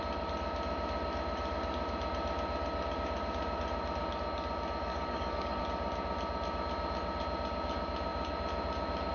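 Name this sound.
train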